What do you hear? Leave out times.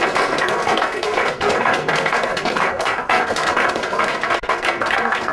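A small crowd applauding: many people clapping their hands steadily in a round of applause.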